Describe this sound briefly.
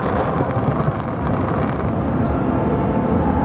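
Distant aerial fireworks.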